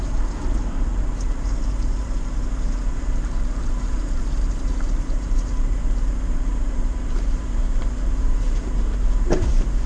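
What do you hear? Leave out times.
Off-road vehicle's engine idling steadily at a standstill, heard from inside the cab as a low rumble.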